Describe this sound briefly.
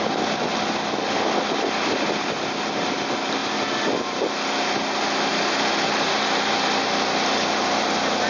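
Small speedboat's outboard motor running steadily at speed, a constant drone with a few held pitches, over the rush of water and spray along the hull and wind on the microphone.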